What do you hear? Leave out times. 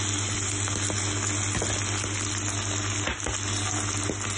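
Tuna, onion and tomato sizzling in oil in a non-stick frying pan as eggs are added to fry in it: a steady sizzle broken by sharp crackles and pops now and then.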